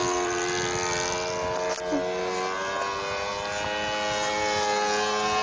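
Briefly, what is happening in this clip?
Saito 82 four-stroke glow engine of a radio-controlled Super Decathlon model plane in flight, driving a 13x6 propeller. Its pitch rises and falls repeatedly as the plane manoeuvres overhead.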